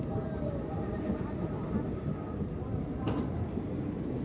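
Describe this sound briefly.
A passenger train hauled by a WDP4D diesel locomotive arrives.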